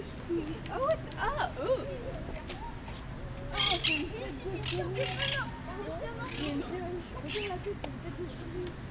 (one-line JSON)
{"title": "Jardin des Plantes, Paris, France - Perruche Souris", "date": "2014-08-18 12:15:00", "description": "Recording of Monk Parakeets singing at Jardin des Plantes.\nPerruche Souris (Myiopsitta monachus)", "latitude": "48.85", "longitude": "2.36", "altitude": "36", "timezone": "Europe/Paris"}